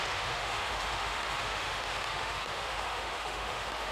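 Steady rushing hiss of rain mixed with the jet roar of a Boeing 777-200ER rolling out on a wet runway after landing, easing slightly as it moves away.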